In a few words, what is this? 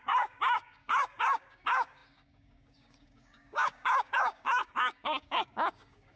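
dog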